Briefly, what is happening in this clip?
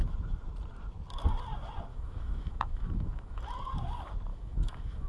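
Steady low rumble of wind buffeting the microphone by the water. Faint muffled voices come and go, with a few sharp clicks.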